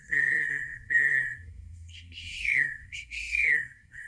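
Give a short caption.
Someone whistling a tune in short notes around one pitch, some held level and some sliding downward, in phrases with brief pauses.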